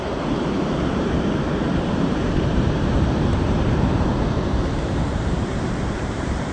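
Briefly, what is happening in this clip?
Steady rush of wind buffeting the microphone over the wash of moving river water.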